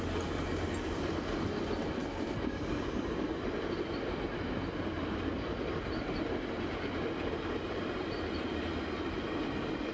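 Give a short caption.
Stainless-steel passenger cars of VIA Rail's Canadian rolling past at speed: a steady rumble and rush of wheels on the rails, with a light, regular clicking as the wheels cross rail joints.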